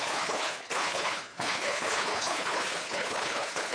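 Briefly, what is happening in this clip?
Large Perchten bells clanging loudly and unevenly as the costumed figures move, in sudden surges that keep ringing on.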